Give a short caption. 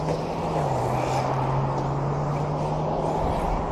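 Radio-controlled race trucks running around a dirt track, heard as faint whines rising and falling over a steady rumble and a low hum.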